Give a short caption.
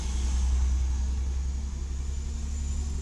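Natural-gas (LNG) engine of a 1996 Volvo garbage truck running with a steady low rumble as the truck moves off down the street.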